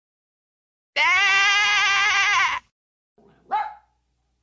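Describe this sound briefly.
A string of farm-animal calls.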